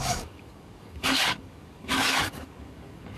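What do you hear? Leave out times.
Plastic dough scraper cutting through soft dough and scraping the countertop.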